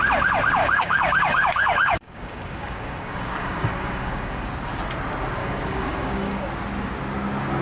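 A siren yelping: quick repeated rising wails, about four a second, growing louder, then cut off abruptly about two seconds in. After that, a steady background hum with faint voices.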